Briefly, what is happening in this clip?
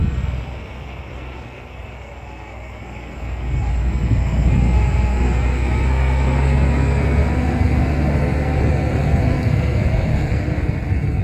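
Low, steady engine rumble of a freight train's distant diesel locomotives approaching, under a continuous rushing noise.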